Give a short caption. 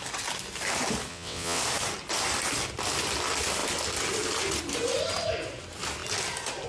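Rustling and clattering of plastic and cardboard product packaging handled by hand, with frequent small clicks and knocks as items are packed.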